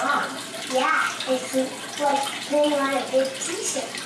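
Girls' voices talking on a television programme, picked up through the room over a steady hiss.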